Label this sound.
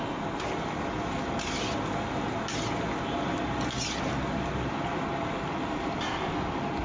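frying pan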